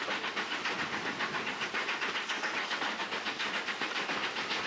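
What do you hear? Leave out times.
Steam train hauled by BR Standard Class 4 2-6-0 No.76084 running at speed, heard from an open coach window: a steady, loud rush of locomotive exhaust, wind and wheels on the rails.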